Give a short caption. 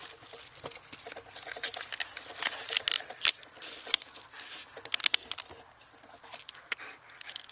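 German Shepherd chewing and tearing at a paper-covered toy: irregular crinkling and crackling of paper, with many sharp crackles and brief lulls.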